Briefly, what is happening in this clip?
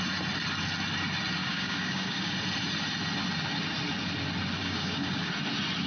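Rice combine harvester running steadily while cutting and threshing lodged rice.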